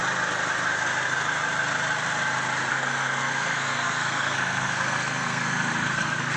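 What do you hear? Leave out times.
Scooter engine idling steadily.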